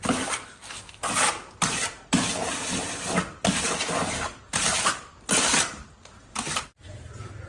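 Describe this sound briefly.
Irregular clattering: sharp knocks and short scrapes of hard objects being handled, a dozen or so spread unevenly.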